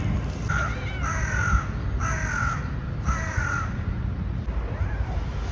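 A crow cawing four times in quick succession, each call slightly falling in pitch, over a steady low background rumble.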